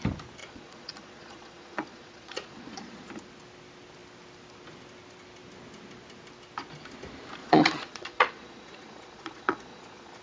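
Hand-soldering on a circuit board: scattered small clicks and taps of the soldering iron and solder against the board and component leads, with a cluster of louder ones about seven and a half seconds in. A faint steady hum runs underneath.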